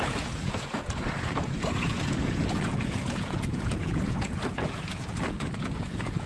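Diesel-engined wooden outrigger boat (bangka) running at sea: a steady low engine rumble with wind buffeting the microphone and short splashes of water against the hull.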